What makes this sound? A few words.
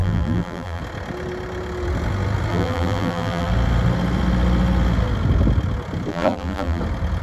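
backhoe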